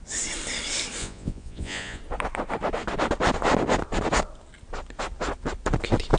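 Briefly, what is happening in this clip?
Cotton swab rubbed and scratched against the microphone as simulated ear cleaning: a close, dense run of small crackling scratches.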